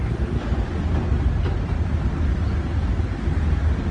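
A passenger minibus driving slowly across a parking lot, its engine running, under a steady low rumble of wind on the microphone.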